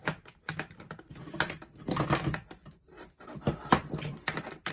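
Irregular sharp clicks and clatter of plastic electrical fittings being handled on a wooden tabletop: a wired light-switch plate and a round LED downlight being picked up and set down, with their cables dragging.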